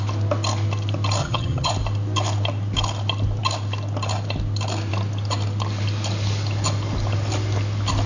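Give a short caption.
Ink pouring from an upturned bottle into a printer's small ink tank, with a continuous run of irregular gurgles and drips over a steady low hum.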